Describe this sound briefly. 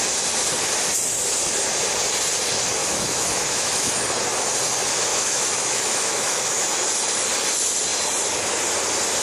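Jet engines of an Airbus A340-600 taxiing at low thrust: a loud, steady rush with a thin whine.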